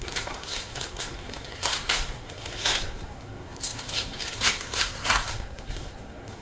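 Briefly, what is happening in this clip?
A foil trading-card pack wrapper being torn open and crinkled by hand.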